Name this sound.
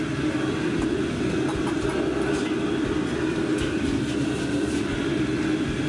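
gas burner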